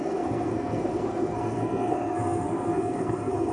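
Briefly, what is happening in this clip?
Single-engine propeller plane's engine and propeller running at a steady drone, heard inside the cabin, with a steady whine over it.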